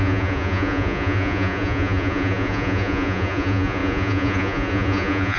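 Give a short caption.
Steady mechanical hum of a running electric appliance, with a few light clicks.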